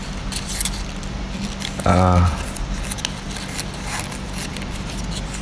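Small folded paper slip being unfolded by hand: faint, scattered paper crinkles and light crackles over a low steady hum.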